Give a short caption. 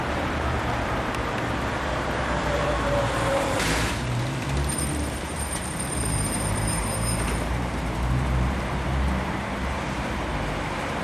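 City road traffic running steadily.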